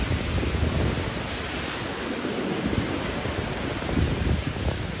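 Small waves washing onto a sandy beach, with wind buffeting the microphone in a low uneven rumble that eases briefly about halfway through.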